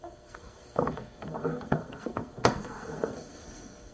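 Chisel work on a wooden dovetail joint at the bench: a run of irregular wooden knocks and scraping, with one sharp, loud knock nearly three seconds in.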